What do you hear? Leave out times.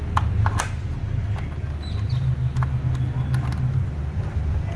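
Screwdriver unscrewing screws from a plastic LED light housing: small scrapes and clicks of the tip in the screw heads.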